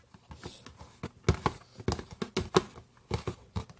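Hands kneading and squeezing soapy homemade borax slime in a plastic tub: a string of irregular sticky clicks and pops, starting about half a second in.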